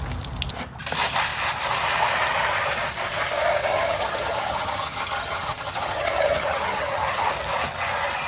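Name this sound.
hose spray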